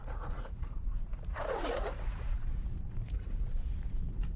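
Wind rumbling on the microphone, with faint scrapes and clicks and a short louder rush about one and a half seconds in.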